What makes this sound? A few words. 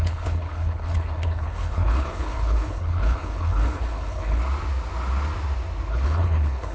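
car engine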